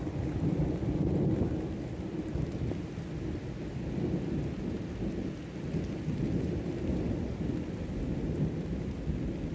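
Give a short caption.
Long rolling thunderclap.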